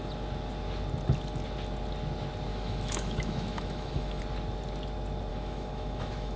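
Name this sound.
kitchen bowls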